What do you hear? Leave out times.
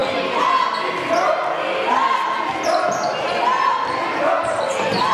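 A basketball being dribbled on a hardwood gym floor during a game, with voices and calls ringing through the large hall throughout.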